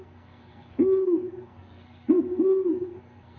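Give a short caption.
Great horned owl hooting.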